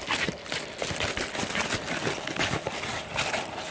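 Paper packaging being handled: a padded mailer envelope rustling and crackling, with a scatter of small irregular taps.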